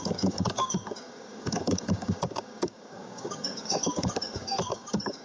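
Typing on a computer keyboard: a run of irregular keystroke clicks with a few short pauses.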